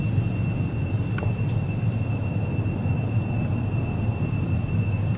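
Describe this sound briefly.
Steady outdoor background: a constant high-pitched whine with overtones over a low rumble.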